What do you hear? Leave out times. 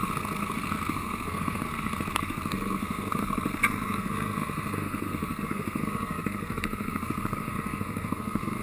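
2006 Honda CRF250R's single-cylinder four-stroke engine running under way, its revs rising and falling with the throttle.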